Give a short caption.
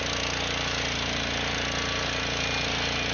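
Lucas Mill swing-blade sawmill with its Kohler engine running under load as the blade cuts through a fir log.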